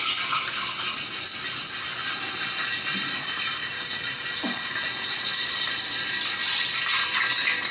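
Vodka poured through a funnel into a large glass carboy, a steady faint stream of liquid splashing onto the liquid and walnut pieces below. The pour fades out shortly before the end, followed by one light knock.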